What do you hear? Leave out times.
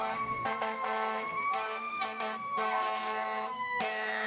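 Fire apparatus sirens wailing, sweeping up and down in pitch.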